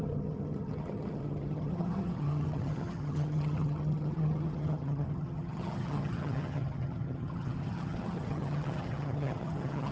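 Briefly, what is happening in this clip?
Outboard engines of fast passing boats, including a Midnight Express center console on five Mercury 400R outboards, running at speed.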